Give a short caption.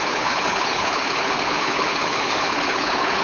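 Scania K340iB coach engine running at low speed and idling as the bus manoeuvres into a bay. It makes a steady noise that grows gradually louder.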